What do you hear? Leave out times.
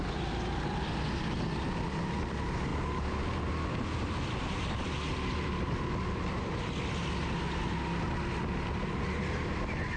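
Go-kart engine heard from on board at racing speed.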